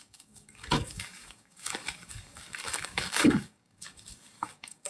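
Plastic bubble wrap rustling and crinkling as tape is pulled off a wrapped book, with a sharp crackle about a second in and a louder, lower thud about three and a half seconds in.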